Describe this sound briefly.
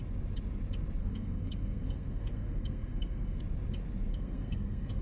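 Inside a small car's cabin on the move: a steady low rumble of engine and road.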